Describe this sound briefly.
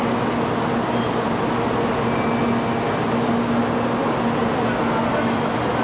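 Shinkansen bullet train running: a steady, loud rush of noise with a constant low hum underneath.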